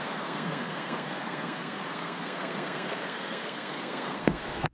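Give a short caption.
Whitewater rapids rushing steadily.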